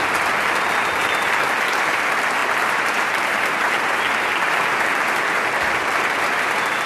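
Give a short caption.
Sustained audience applause, easing off a little as it goes on.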